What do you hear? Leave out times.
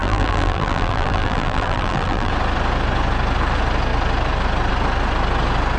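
Ford 5600 tractor's three-cylinder diesel engine running steadily, heard from the cab as the tractor is driven.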